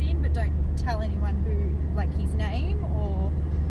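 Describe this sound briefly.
Steady low road and engine rumble inside a moving car's cabin, under a woman talking.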